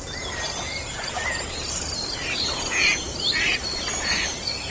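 Outdoor nature sounds: several birds chirping and calling over a steady insect trill, with regular short insect chirps about four times a second.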